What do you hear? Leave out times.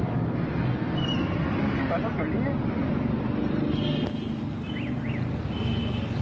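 Steady low background rumble with indistinct voices mixed in.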